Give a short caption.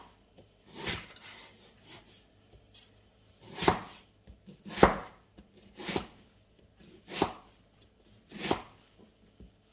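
Cleaver slicing lemongrass stalks on a wooden chopping board.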